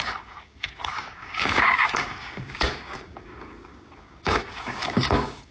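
Handling of cured epoxy resin pieces and a silicone mould: scattered light clicks and a few sharper knocks, the loudest about two and a half seconds in and again around four to five seconds in, with a brief rustle between them.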